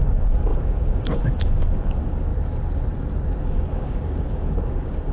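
Car cabin noise while driving on a wet road: a steady low rumble of engine and tyres, with a couple of short clicks about one and a half seconds in.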